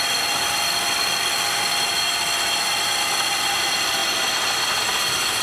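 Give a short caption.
Virginia Abrasives CD3 three-speed handheld electric core drill running with a steady high whine as its water-fed core bit cuts into a stone block.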